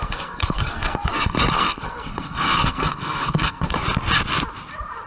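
A person hurrying barefoot along a muddy, brushy riverbank: a fast, uneven run of footfalls, knocks and rustling close to the microphone. It starts just under half a second in and dies down about four and a half seconds in.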